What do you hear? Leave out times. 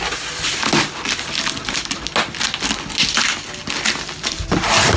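Brown cardboard packaging being pulled open and crinkled by hand: irregular rustling with sharp cracks now and then.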